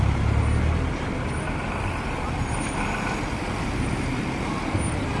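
A heavy vehicle's engine rumbling low at the start, fading out after about a second, over a steady hiss of outdoor street noise.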